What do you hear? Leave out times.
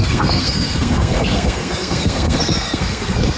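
Gulls and ducks calling.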